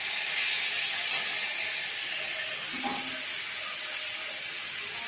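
Vegetables frying in oil in a metal kadai, a steady sizzle that slowly quietens, with one light spatula tap about a second in.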